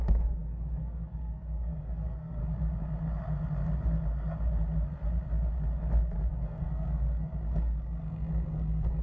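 Steady low rumble of wind and road noise on a bicycle-mounted camera while riding on a paved road, with a few sharp clicks.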